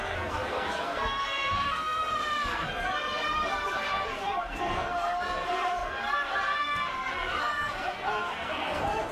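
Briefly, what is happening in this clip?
Boxing crowd shouting and cheering during a bout, many voices overlapping without a break.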